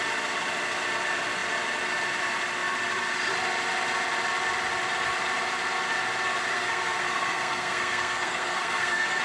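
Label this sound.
drill press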